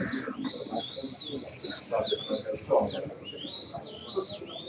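Electric motor of a 1:32 scale Eurosport slot car lapping the track: a high whine that rises and falls again and again as the car accelerates and brakes.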